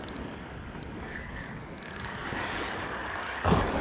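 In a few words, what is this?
surf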